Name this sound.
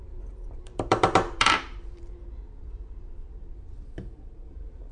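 woodworking handling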